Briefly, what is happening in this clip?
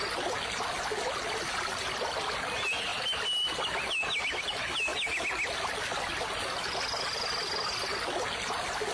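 Steady rush of a stream running over rocks, with birds calling over it.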